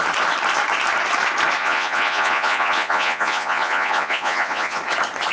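Audience applauding, many people clapping at a fairly even loudness.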